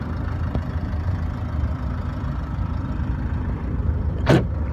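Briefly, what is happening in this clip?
2010 Land Rover Freelander 2 SD4's 2.2-litre four-cylinder diesel engine idling steadily.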